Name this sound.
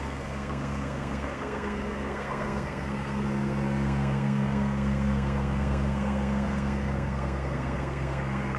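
outboard motor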